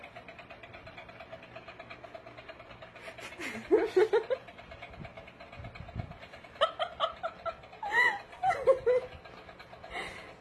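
A person laughing in short bursts, first about three and a half seconds in and again in a longer run later. A faint, steady, rapidly pulsing mechanical hum runs underneath.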